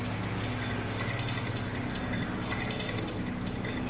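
Container-crane machinery running: a steady low hum with a fast, even mechanical ticking as the spreader lifts a container.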